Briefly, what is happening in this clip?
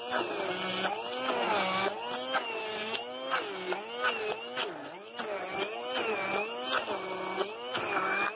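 Electric food processor running and churning a thick meat paste.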